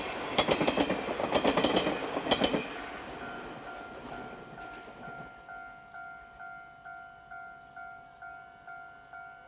學進路, 五結鄉二結村 - Near the railroad tracks
At railroad crossing, Near the railroad tracks, Traffic Sound, Trains traveling through
Zoom H6 MS+ Rode NT4